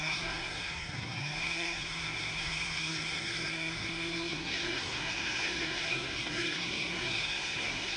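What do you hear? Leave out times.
Snowmobile engine running under way.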